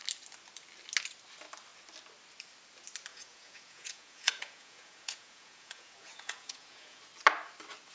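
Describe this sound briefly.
Stiff folded paper being handled and pressed into shape: irregular crisp clicks and rustles.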